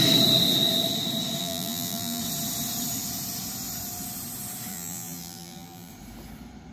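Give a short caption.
SBB IC2000 double-deck coaches and their Re 460 electric locomotive rolling past on the rails, with a steady high-pitched whine over the wheel noise.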